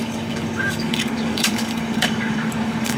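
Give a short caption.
Eggshells being cracked by hand over a steel bowl.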